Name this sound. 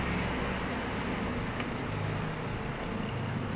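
street traffic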